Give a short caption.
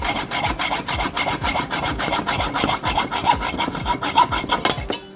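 Hacksaw cutting through metal threaded rod clamped in a bench vise, in fast, steady back-and-forth strokes.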